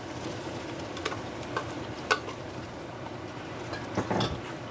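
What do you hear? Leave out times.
Ingredients sizzling and hissing in a pot of hot browned sugar while being stirred.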